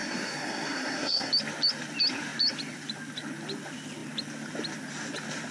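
A bird calling: five short, sharp, high chirps in quick succession about a second in, then a run of fainter single ticking notes, over faint low background noise.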